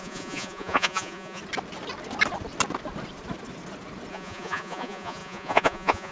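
Irregular light knocks and clicks of food prep: a plastic cutting board set down on a wooden counter, with button mushrooms placed, handled and trimmed on it. A cluster of louder knocks comes near the end.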